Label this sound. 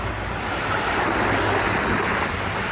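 horn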